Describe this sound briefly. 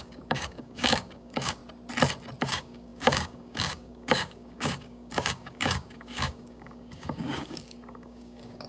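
A knife chopping vegetables on a cutting board: a few cuts.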